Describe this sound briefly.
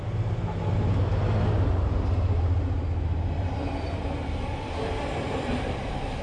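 A train passing at close range.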